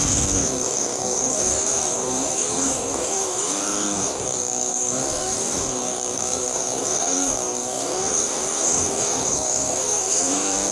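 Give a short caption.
Pneumatic carving hammer buzzing as it drives a chisel into marble, its pitch wandering up and down, over a steady high hiss.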